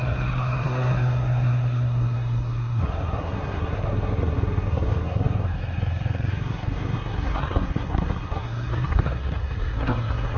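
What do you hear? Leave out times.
Zontes 310 V motorcycle's single-cylinder engine running under way, heard from the rider's seat.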